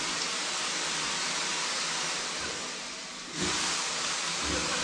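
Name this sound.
shower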